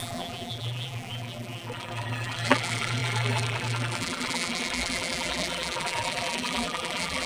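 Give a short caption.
Electric motor of a Traxxas 6x6 RC rollback tow truck running steadily as its bed slides back.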